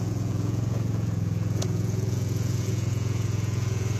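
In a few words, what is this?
engine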